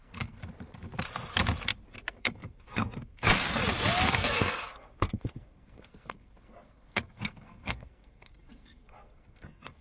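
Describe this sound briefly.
Plastic interior trim and tools being handled under a car dashboard: scattered clicks and rattles, with several louder spells of scraping and rubbing.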